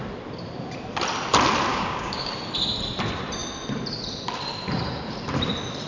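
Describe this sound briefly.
A 40x20 handball rally: the rubber ball smacks sharply off the hand.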